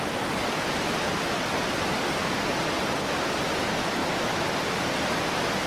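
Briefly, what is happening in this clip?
Mountain river in spate, its floodwater rushing through a rocky gorge: a loud, steady rush of whitewater.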